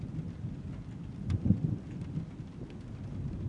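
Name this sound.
thunder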